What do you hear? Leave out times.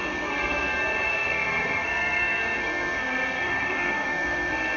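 Steady machinery hum with several constant high-pitched whining tones from powered industrial equipment.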